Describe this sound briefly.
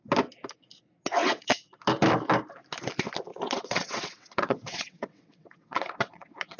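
A trading-card box and its foil pack being torn open by hand.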